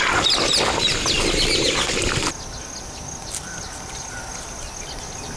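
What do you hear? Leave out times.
Metal ladle stirring macaroni through a thick, bubbling white sauce in a large pan, with scraping and clicking against the pan, and birds calling in the background.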